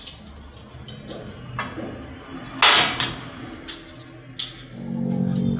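Clinks and knocks of dishes and glassware being handled on a table, with one loud sharp clink about two and a half seconds in; a low hum comes in near the end.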